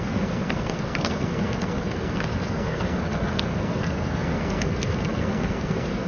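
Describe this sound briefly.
Steady rain sound with many scattered drop ticks, unchanging throughout. It is the kind of rain track a subliminal recording lays over its quiet affirmations.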